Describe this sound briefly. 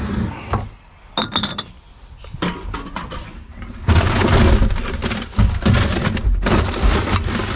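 Rubbish being rummaged in a plastic wheelie bin: paper bags, plastic and a cardboard box rustling and crinkling, with sharp knocks and clatter.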